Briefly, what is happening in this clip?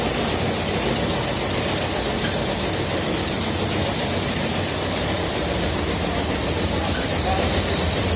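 Pouch folding machine running steadily: a constant low hum under an even mechanical noise that holds without a break.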